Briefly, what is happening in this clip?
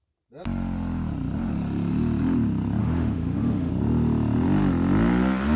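Dirt bike engines revving.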